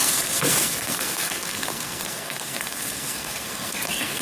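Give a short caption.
Leaves, fern fronds and undergrowth rustling and crackling in irregular bursts as someone pushes through and grips the vegetation while climbing.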